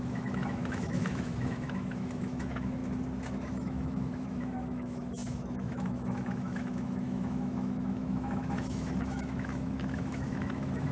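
Blue Bird Xcel 102 CNG bus's John Deere 6081H inline-six natural-gas engine running at a steady speed, heard from inside the passenger cabin as a steady hum. A few short hisses and rattles come through now and then.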